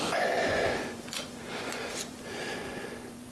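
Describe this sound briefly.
Steel hand tools working a snap ring off a bearing on the tractor transmission's input shaft: scattered sharp metallic clicks and scrapes.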